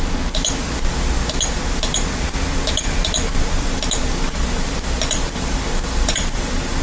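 Computer mouse button clicking about nine times at irregular intervals, each a short sharp click, over a faint low hum.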